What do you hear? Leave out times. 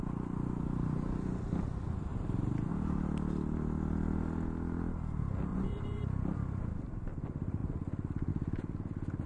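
200 cc single-cylinder motorcycle engine running while riding on a rough road.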